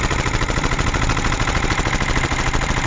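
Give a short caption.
Small inboard engine of a wooden river boat running steadily under way, a fast, even knocking rattle.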